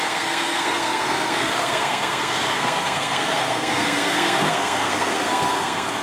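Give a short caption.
John Deere 6250R tractor's six-cylinder diesel engine working steadily under load as it pulls a six-furrow plough.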